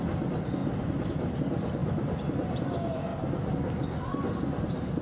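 Basketball game noise in a gym: a steady din of voices with a ball bouncing and sneakers squeaking on the court, and a short high whistle near the end.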